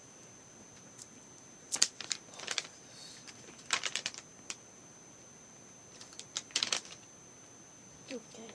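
Kinetic sand packaging crinkling and clicking as it is handled and opened, in short bursts of crackles about one and a half, three and a half and six and a half seconds in.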